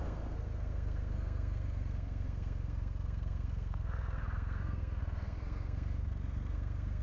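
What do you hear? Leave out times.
Motorcycle engine running steadily while the bike is ridden, a continuous low rumble of rapid firing pulses.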